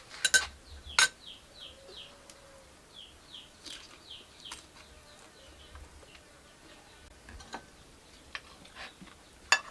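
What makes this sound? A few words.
spoon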